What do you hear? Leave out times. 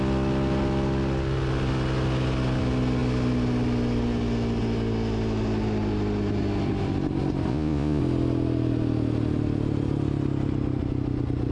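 Yamaha Raptor 700 quad's single-cylinder four-stroke engine accelerating up through the gears.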